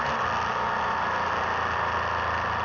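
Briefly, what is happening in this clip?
The engine of the vehicle carrying the camera runs steadily over wind and road noise while it descends a mountain road.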